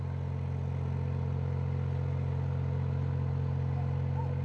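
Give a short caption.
Narrowboat diesel engine running hard under power, a steady low drone, as the boat pushes to get free of a silted canal bed.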